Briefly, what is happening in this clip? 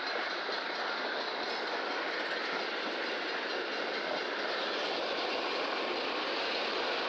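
Freight cars of a manifest train rolling past close by: steady, loud noise of steel wheels on rail with a clickety-clack over the rail joints.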